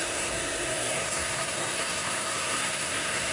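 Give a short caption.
Compass 3D Plus nitro RC helicopter flying hard 3D: the glow engine and rotor run loud and steady.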